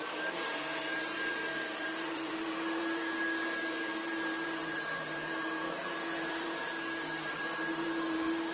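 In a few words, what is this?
vacuum cleaner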